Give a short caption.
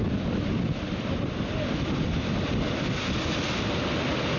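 Wind buffeting the microphone over the steady wash of sea waves breaking against rocks.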